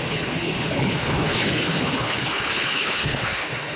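A ride's smoke-effect machine hissing steadily, its smoke filling the train carriage, with a single low thump about three seconds in.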